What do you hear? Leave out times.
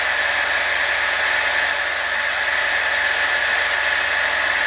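Small electric heat gun running steadily: a constant rush of blown air with a steady high tone in it, as it shrinks heat-shrink tubing over a soldered wire.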